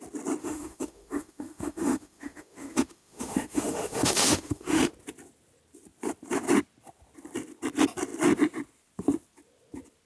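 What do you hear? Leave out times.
Irregular bursts of scratching and rustling with a few sharp clicks, coming in quick clusters with short gaps between them.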